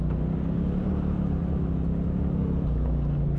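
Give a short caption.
Off-road side-by-side engine running while driving a dirt trail, its pitch rising and falling with the throttle.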